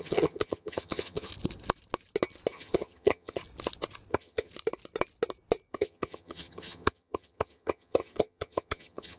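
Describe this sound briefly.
Metal spoon stirring a thick mixture in a metal mixing bowl: rapid, irregular clinks and scrapes of spoon against the bowl.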